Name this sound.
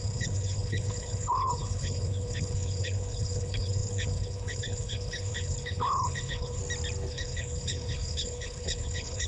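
night bird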